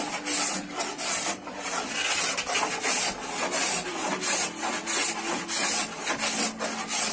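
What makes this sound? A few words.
woodworking hand tool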